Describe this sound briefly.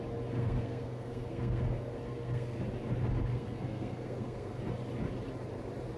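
A car driving uphill on a highway.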